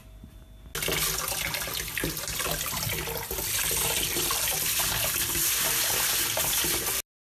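Tap water running onto rice in a stainless steel sieve over a sink, rinsing the rice. The flow starts abruptly about half a second in as a steady splashing hiss and cuts off suddenly near the end.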